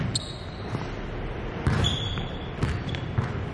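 Basketball dribbled on a hardwood gym floor, bouncing at an irregular pace, mixed with short high squeaks of sneakers on the court.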